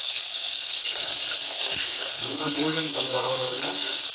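Chopped onions sizzling in hot oil in a pressure cooker, stirred with a steel ladle that scrapes and clicks against the pot a couple of times. A low voice is heard in the background from about halfway through.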